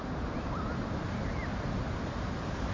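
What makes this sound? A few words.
ocean waves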